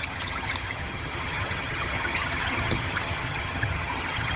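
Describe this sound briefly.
Water splashing and sloshing against the hull of a small sailing catamaran as it moves.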